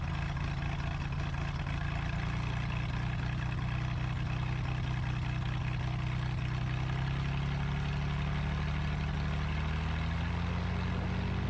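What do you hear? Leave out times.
Cessna 210D's six-cylinder Continental engine and propeller running on the ground.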